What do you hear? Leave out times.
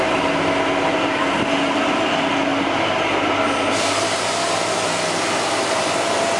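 Narrow-gauge diesel locomotive's engine idling steadily: a constant drone with several held tones.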